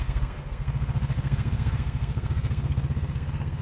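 A small engine running steadily at idle, a low, fast, even chugging.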